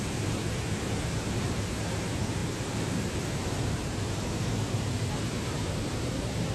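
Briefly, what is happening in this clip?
Waterfall close by, a steady loud rush of falling water with no letup.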